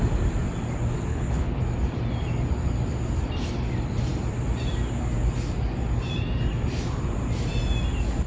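Trapped kitten mewing from inside a street drain: a string of short, faint high cries about every second, its distress calls. Under them runs a steady low rumble.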